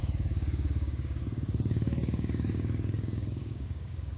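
Motorcycle engine passing close, its exhaust pulsing steadily, loudest about one and a half seconds in and easing off toward the end.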